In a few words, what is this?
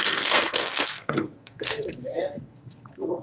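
pack wrapper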